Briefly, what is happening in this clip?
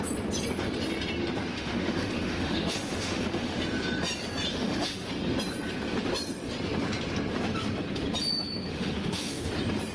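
Freight wagons of a long goods train rolling past close by: a steady heavy rumble of wheels on rail, broken by frequent sharp clacks and short high squeals from the wheels.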